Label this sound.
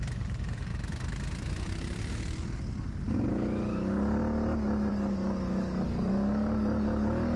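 ATV engine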